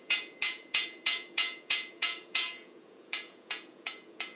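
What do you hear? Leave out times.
Hand hammer striking the red-hot end of a flat steel bar on an anvil to upset it for a lap joint.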